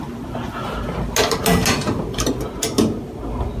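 Metal electrical breaker panel door being opened by hand: a quick run of sharp clicks and knocks from its latch and hinge, the loudest a little over a second in, then a few lighter clicks.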